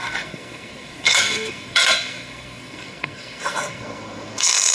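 Steel parts clinking against a steel welding table as they are set in a fixture, three times, then a short MIG weld: a steady, loud hiss about a second long, starting about four and a half seconds in.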